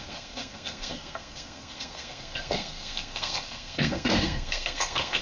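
A metal drink tumbler set down with a knock on a stone countertop about four seconds in, followed by a few light clicks; scattered small handling clicks before it.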